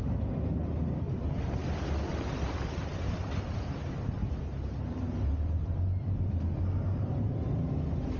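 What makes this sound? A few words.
boat engine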